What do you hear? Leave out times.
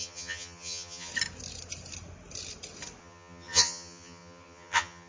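Pliers gripping, bending and twisting safety wire against propeller mounting bolts, locking the bolts.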